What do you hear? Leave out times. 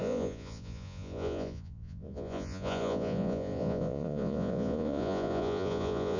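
A 1/10-scale RC rock crawler's Holmes Hobbies Crawlmaster Sport 13-turn brushed electric motor and geared transmission whining under throttle as it climbs rock.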